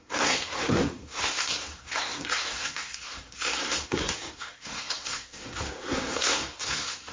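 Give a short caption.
Baking paper crinkling and rustling in irregular crackles as a loaf of bread dough wrapped in it is pressed and folded into a paper-lined loaf tin.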